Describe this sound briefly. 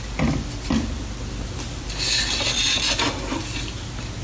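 Greased internal parts of a Makita 6043D cordless drill being handled and fitted into the housing by hand: scattered light clicks and taps, with a few longer rubbing, scraping sounds.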